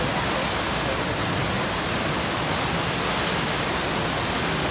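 Steady rush of fast-flowing whitewater from the Eisbach standing wave, river water pouring and churning over the wave without letting up.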